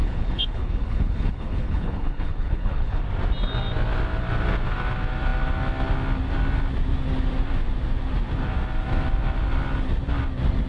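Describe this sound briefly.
Yamaha sport bike engine running under way in traffic.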